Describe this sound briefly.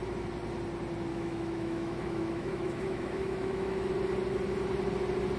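Renault R312 city bus under way, heard from on board.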